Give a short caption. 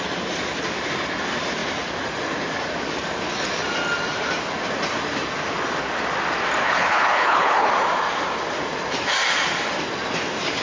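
CSX mixed freight train's tank and covered hopper cars rolling past, steel wheels clattering steadily on the rails with a few short squeals.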